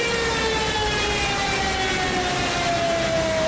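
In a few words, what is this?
siren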